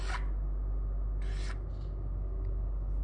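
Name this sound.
hand tool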